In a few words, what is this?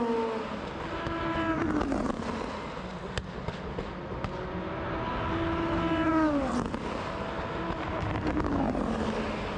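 race car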